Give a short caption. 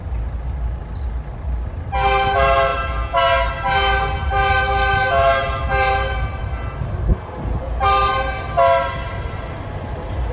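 Electric locomotive's horn sounding in several groups of short, repeated blasts as it approaches.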